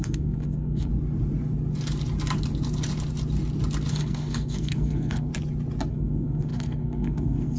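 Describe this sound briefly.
Baseball trading cards being handled by hand: scattered light clicks and taps as the cards slide against each other and are set down.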